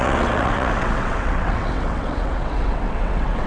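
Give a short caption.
Motorcycle engine running at low speed while riding, with road and wind noise.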